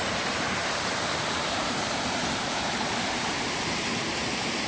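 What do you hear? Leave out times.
Waterfall rushing steadily: several thin streams falling over travertine rock and splashing into a pool.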